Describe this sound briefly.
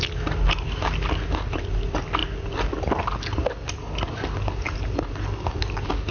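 Close-miked chewing of a mouthful of rice and shrimp stir-fried with holy basil, full of small wet clicks and smacks. Now and then a spoon and fork work through the food on the plate.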